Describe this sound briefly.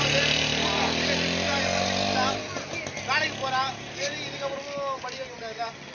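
A motor vehicle's engine running close by.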